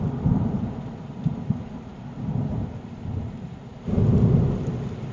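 Low rolling thunder rumbling, which swells again about four seconds in.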